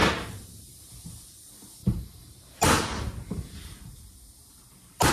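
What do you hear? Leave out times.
Soft-faced mallet striking a pneumatic hardwood flooring nailer, each blow firing a nail through the edge of a solid oak board.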